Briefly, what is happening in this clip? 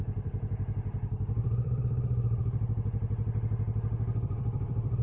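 Kawasaki Vulcan S's parallel-twin engine running steadily at walking pace, with a deep low note.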